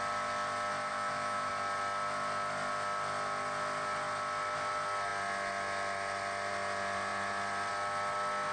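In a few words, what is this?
car engine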